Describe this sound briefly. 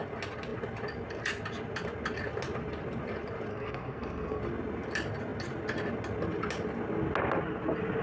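Metal spoon clicking and scraping against a small glass bowl while stirring a thick, grainy coffee-and-sugar paste. The clicks are irregular.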